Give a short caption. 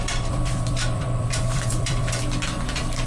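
Coca-Cola vending machine humming steadily, with scattered clicks and knocks as its bottle delivery door is pushed and handled.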